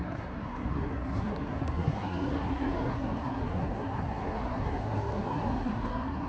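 Road traffic: the steady rumble and hiss of cars going by on a road.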